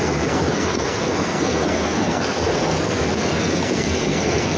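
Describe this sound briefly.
Steady rushing of a small stream flowing over rocks, an even wash of water noise with no breaks.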